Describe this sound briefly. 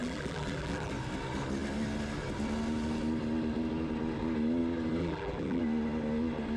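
Dirt bike engine running under constantly changing throttle, its pitch rising and falling as the rider accelerates and backs off on the trail.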